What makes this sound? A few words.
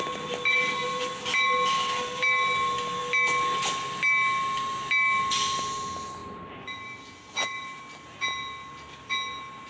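train bell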